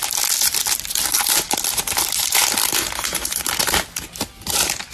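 Foil wrapper of a Pokémon trading card booster pack crinkling and tearing as it is ripped open by hand, a dense run of irregular crackles that thins out near the end.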